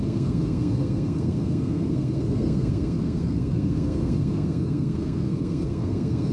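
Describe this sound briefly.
Boeing 737 cabin noise in flight: jet engines and rushing airflow heard inside the passenger cabin as a steady low rumble with a hiss above it.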